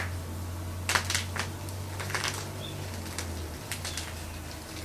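Crumbly chalk crunching and snapping between fingers: one sharp snap just after the start, then short bursts of crisp crunching about a second and two seconds in, and a few light clicks near the end.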